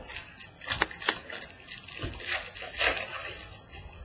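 Trading cards being handled: irregular rustling and light snapping as cards are slid and flicked, with two sharper clicks about a second in.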